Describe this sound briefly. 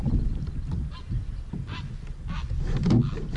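Wind rumbling on the microphone over water lapping at a plastic kayak's hull.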